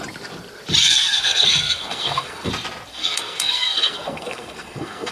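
Fishing reel's drag buzzing in two bursts as a hooked tope pulls line off it, with a few low knocks.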